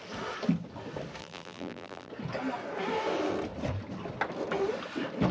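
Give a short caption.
A man grunting and straining in short, uneven efforts as he hauls a large shark up over a boat's stern by rope, with scattered knocks against the hull.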